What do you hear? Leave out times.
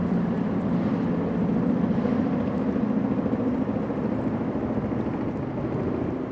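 Wind buffeting the microphone over moving river water.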